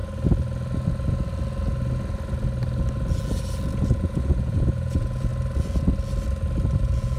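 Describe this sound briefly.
Boat's outboard motor running steadily, a constant engine hum, over a low rumble with many small knocks and crackles.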